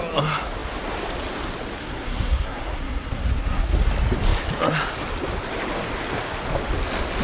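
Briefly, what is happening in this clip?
Small waves washing over a rocky shoreline, with wind buffeting the microphone in a low rumble.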